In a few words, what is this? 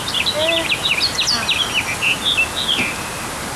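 bird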